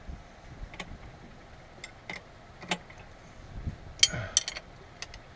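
Steel hand tools, a combination wrench and a socket on a ratchet, clicking and clinking against each other and the driveshaft flange bolts as they are worked by hand. The clicks are scattered and irregular, with a quick cluster of louder clinks about three-quarters of the way through.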